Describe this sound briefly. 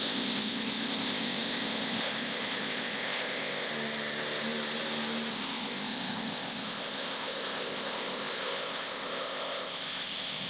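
Pro Stock pulling tractor's diesel engine at full power, pulling the sled.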